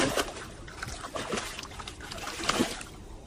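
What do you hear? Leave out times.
Hooked big golden carp thrashing at the water's surface, splashing and sloshing in irregular bursts.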